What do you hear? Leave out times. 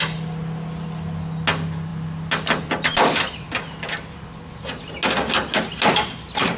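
Irregular clicks, taps and knocks of hands working on a dragster's body panel and its fittings, over a steady low hum.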